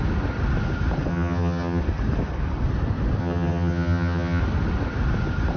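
Wind buffeting the microphone: a steady low rumbling rush, with a faint high whine that comes in twice.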